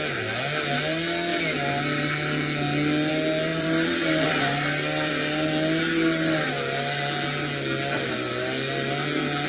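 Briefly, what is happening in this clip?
Two-stroke gas chainsaw cutting through a fiberglass boat hull, running continuously, its engine pitch wavering up and down as the chain bites and eases, over a steady hiss of cutting.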